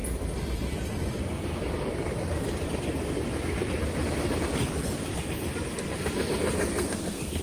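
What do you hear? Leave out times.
Freight cars of a Norfolk Southern train rolling past: steel wheels running on the rails, a steady sound.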